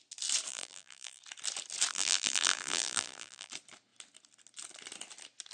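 Topps Merlin Chrome trading-card pack wrapper being torn open and crinkled by hand. It makes a dense run of crinkling, loudest in the first half and thinning out toward the end.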